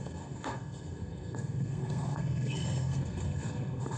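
Hands mixing and squeezing a crumbly pearl millet and green gram laddu mixture in a bowl, with one sharp tap against the bowl about half a second in, over a low steady hum.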